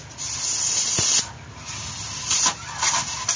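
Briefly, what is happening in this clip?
Electric arc welding on steel chassis metal.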